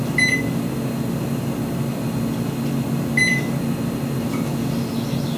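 Microwave oven running with a steady low hum, giving a short high beep three times, about three seconds apart.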